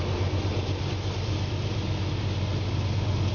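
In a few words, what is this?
freight train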